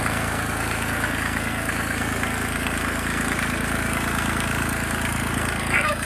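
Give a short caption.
Kubota D1703 three-cylinder direct-injection diesel running steadily. It is running just after its injection pump was refitted with one factory shim removed, which advances the injection timing.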